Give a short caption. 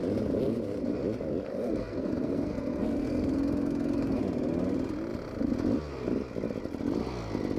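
GasGas enduro dirt bike engine ridden off-road, its pitch rising and falling over and over as the throttle is worked.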